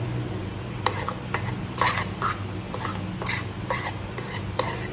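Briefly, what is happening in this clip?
Metal spoon stirring clams in a stainless steel bowl of milky chili sauce.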